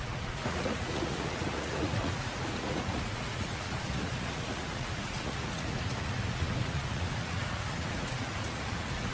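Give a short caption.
Steady heavy rain falling.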